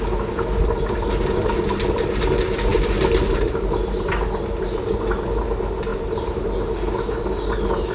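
Pot of brothy seafood rice simmering on the hob: faint bubbling with scattered small pops over a steady low hum.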